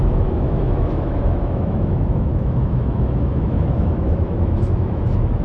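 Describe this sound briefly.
Steady outdoor background noise with a strong low rumble.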